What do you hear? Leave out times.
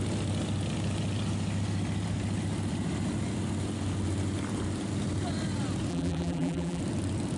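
Cruiser motorcycle engines running steadily at road speed, a low even drone, under a constant rush of wind and road noise.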